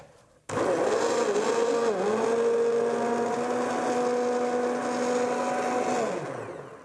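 Hand-held immersion blender running steadily as it purées cooked pumpkin soup in a pot. It starts about half a second in, its pitch dips briefly once, and it winds down with a falling pitch and stops near the end. It starts again just before the end.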